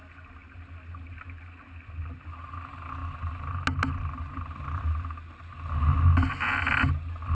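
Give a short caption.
Onboard sound of a Farr 40 racing sailboat under way: water rushing along the hull and wind, surging and easing.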